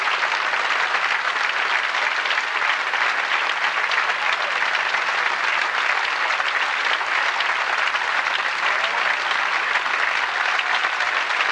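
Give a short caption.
A full theatre audience applauding steadily and without a break.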